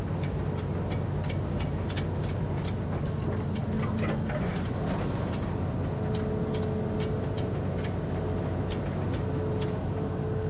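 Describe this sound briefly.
Amphibious excavator's diesel engine running steadily, with a higher whine that cuts in and out.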